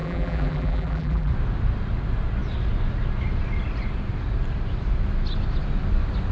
next to the old community after the demolition of the open space Bird call, traffic sound, Binaural recordings, Sony PCM D100+ Soundman OKM II